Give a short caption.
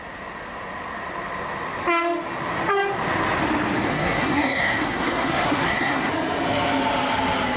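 LNER Class 801 Azuma high-speed train running through the station without stopping: the noise builds as it approaches.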